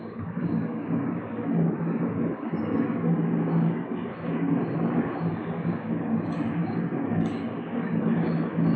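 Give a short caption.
Steady low hum and hiss of background noise, with a few faint mouse clicks scattered through it.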